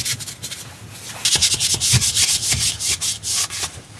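Cloth scrubbing back and forth along a metal lathe's rusty bed slideways, wiping off rust-dissolver gel and WD-40. The rubbing strokes are faint and rapid, stop briefly about half a second in, then start again.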